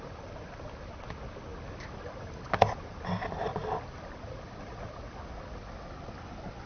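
Mountain stream flowing with a soft, steady rush. A single sharp click comes about two and a half seconds in, followed by a brief faint sound.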